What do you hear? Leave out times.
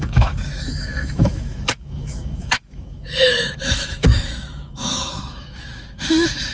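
A woman laughing breathlessly in fits, gasping for air between them.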